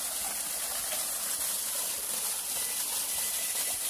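Steady rush of a shallow, fast-flowing creek, an even hiss of running water.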